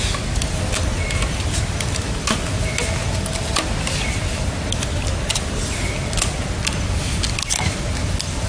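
Light, sharp clicks and taps of small bamboo sticks being handled and fitted together on a trap trigger. They come irregularly, a few at a time, with a quick cluster about seven and a half seconds in, over a low steady background rumble.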